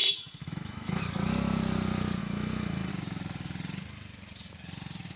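A motorcycle's horn beep cuts off at the very start, then its engine runs past close by, swelling about a second in and fading after about four seconds.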